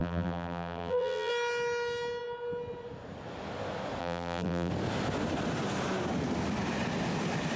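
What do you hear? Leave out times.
Wind buffets the microphone.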